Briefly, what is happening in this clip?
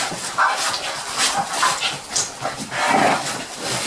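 An adult dog and a puppy play-fighting.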